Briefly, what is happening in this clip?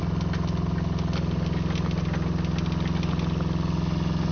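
Small Yanmar diesel engine of a 2004 Daewoo Solar 010 mini-excavator running steadily as the machine drives through snow, with light clattering over the engine sound.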